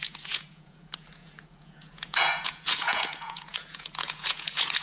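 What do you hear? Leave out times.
Foil wrapper of a Pokémon card booster pack being torn open and worked by hand: crisp crinkling and crackling.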